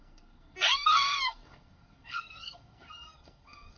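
Dog whining: one loud, long, high-pitched whine about a second in, then three or four shorter, fainter whines.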